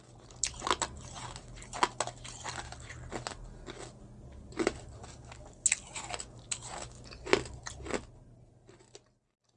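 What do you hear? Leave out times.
Close-miked eating.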